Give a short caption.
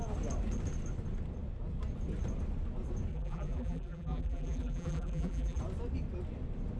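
Cabin noise aboard a 2013 New Flyer XDE40 diesel-electric hybrid city bus (Cummins ISB6.7 diesel, BAE Systems HybriDrive) under way: a loud, steady low rumble of drivetrain and road noise, with a thin steady whine over it for much of the time.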